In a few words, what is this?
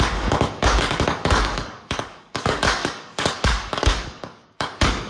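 firecracker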